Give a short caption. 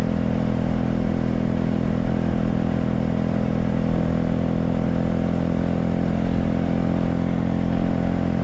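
A 2020 Honda Grom's 125cc single-cylinder engine running at a steady engine speed while the motorcycle is ridden.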